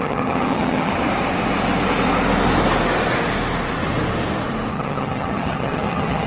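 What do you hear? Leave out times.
Road traffic: several vehicles pass one after another on the street, the noise swelling and fading, with a low engine hum as one goes by.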